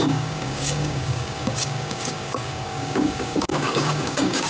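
A metal ladle stirring whole spices into fried onions in an aluminium pressure cooker: scattered scrapes and clinks of metal on metal, with a few sharper clinks midway.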